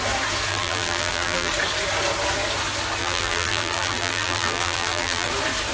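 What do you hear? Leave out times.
Fresh water pouring from a hose into a large aquarium, splashing steadily onto the water surface.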